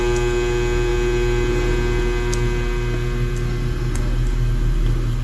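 Steady electrical mains hum, a constant buzzy drone made of many tones, with a few faint ticks.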